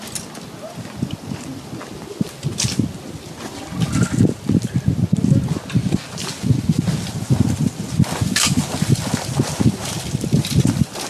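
Irregular footsteps crunching over dry dirt and wood chips, starting about three and a half seconds in, with a few sharp clicks among them.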